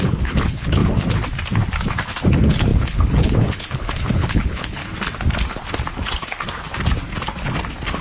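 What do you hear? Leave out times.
Horse hooves striking a dirt and gravel trail, a steady run of hoofbeats from the ridden horse and the horse just ahead.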